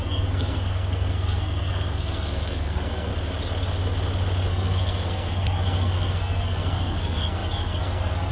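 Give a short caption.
A heavy engine idling steadily: a deep continuous hum with a fine, even pulse, and small high chirps now and then.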